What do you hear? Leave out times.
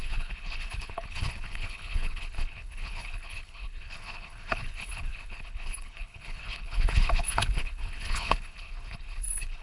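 Mountain bike coasting down a rough rocky trail with its chain off, the frame and parts rattling and knocking irregularly over the stones, under a constant low rumble of wind on the microphone.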